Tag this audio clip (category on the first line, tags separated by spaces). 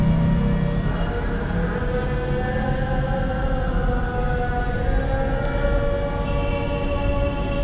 Soundscapes > Urban
Auto singer